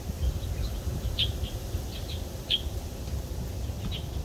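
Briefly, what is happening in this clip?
Small birds chirping again and again in short high notes over a low steady rumble, with a few sharp clicks here and there.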